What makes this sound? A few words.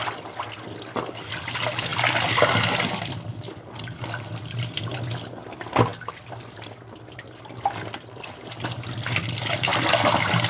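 water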